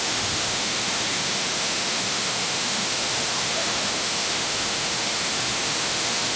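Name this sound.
waterfall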